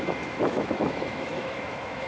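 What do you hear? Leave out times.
Cessna Citation Longitude business jet climbing out after takeoff.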